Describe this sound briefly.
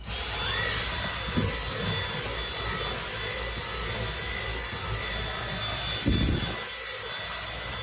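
Dyson V10 Animal cordless vacuum running with its rotating brush head worked over car carpet.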